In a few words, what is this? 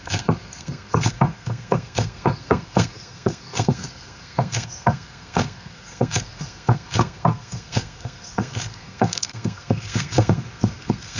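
chopping knife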